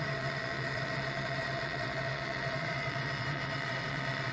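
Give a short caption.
CNC wheel lathe running, spinning an alloy wheel for diamond cutting, with a steady mechanical whine of several held tones over a constant hum.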